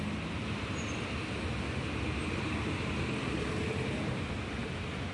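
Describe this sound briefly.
Steady city street traffic noise: cars driving past on the road alongside the pavement.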